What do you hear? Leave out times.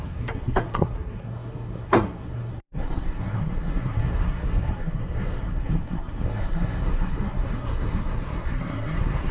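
Articulated lorry's diesel engine running with a steady low drone while driving.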